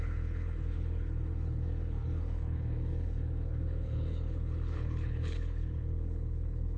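Snowmobile engine idling steadily close by, a loud, even engine note that does not rise or fall.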